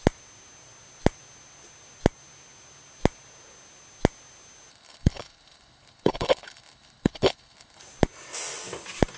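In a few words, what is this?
strobe light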